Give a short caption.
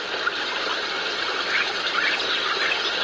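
A dense chorus of many birds chirping and calling.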